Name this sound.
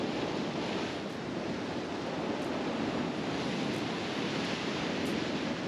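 ocean waves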